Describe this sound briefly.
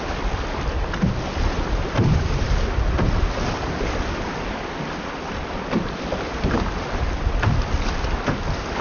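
Fast river water rushing and splashing around a canoe's hull, with occasional short knocks and slaps, and wind buffeting the microphone.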